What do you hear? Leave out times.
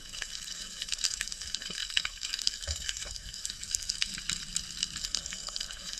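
Underwater ambience: a steady hiss dotted with many scattered clicks and crackles.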